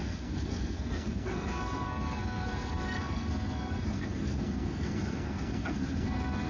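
Wheeling & Lake Erie freight train's gondola cars rolling past close by: a steady rumble of steel wheels on rail with a few clanks. A high, steady ringing tone rides over the rumble from about a second in, fades, and returns near the end.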